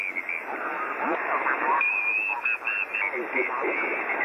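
Shortwave receiver audio from a web SDR tuned in the 20-metre amateur band: band hiss in a narrow single-sideband passband, with a garbled, off-tune voice and short, broken high tones coming and going.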